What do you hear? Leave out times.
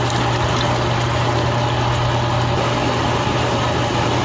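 Mapo tofu sauce simmering and bubbling in a pan.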